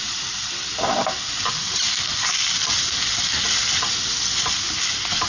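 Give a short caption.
Sliced mushrooms, onion and garlic sizzling in olive oil in a stainless steel pan, with a spatula clicking and scraping against the pan as they are stirred.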